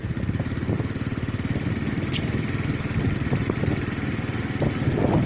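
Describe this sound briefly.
Small motorcycle engine running steadily while riding.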